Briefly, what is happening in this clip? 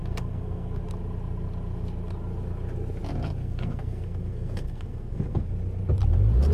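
Motor vehicle driving over a rough, rail-laid dirt track.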